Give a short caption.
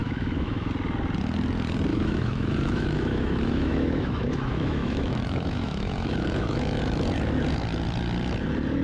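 Dirt bike engine running on a trail ride.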